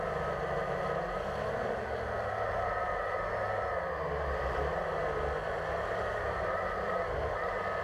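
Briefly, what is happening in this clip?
Drone's electric motors and propellers whirring steadily, heard through the camera mounted on it; the pitch wavers up and down as it manoeuvres.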